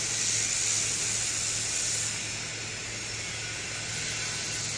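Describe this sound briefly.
Handheld laser welder welding steel tube, giving a steady hissing sizzle that jumps louder and softer several times, over a constant low hum.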